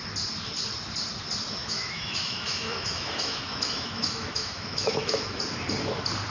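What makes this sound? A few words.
chirping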